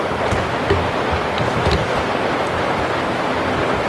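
Steady background hiss with a few faint soft ticks and rustles as hands handle a tanned whitetail deer hide.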